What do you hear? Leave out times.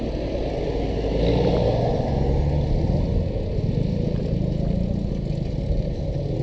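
Steady rumble of wind and road noise on a handlebar-mounted camera as a bicycle rides down beside a queue of slow-moving cars, their engines running.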